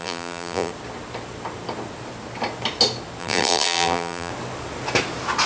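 Small metal clicks and clinks of a bolt and nut being fitted as a rubber-gripped foot peg is mounted on a mini bike frame, with a short cluster of louder clanks about three and a half seconds in.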